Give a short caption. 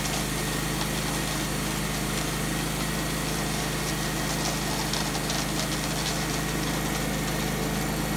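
Concrete mixer truck's diesel engine running steadily while wet concrete pours down its chute into a tracked concrete buggy's hopper.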